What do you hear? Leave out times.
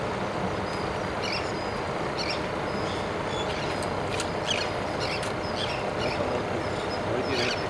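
Steady outdoor rumble of traffic and open air, with scattered short, high bird chirps through most of it and a few sharp clicks.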